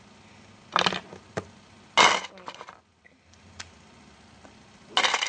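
Plastic glue pens clattering and knocking against a glass tabletop, in three short bursts: about a second in, about two seconds in and near the end, with a few light clicks in between.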